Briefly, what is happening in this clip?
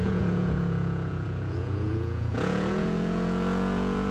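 2019 Can-Am Maverick X3 side-by-side's turbocharged three-cylinder engine running and accelerating, its pitch climbing in sweeps as it revs up.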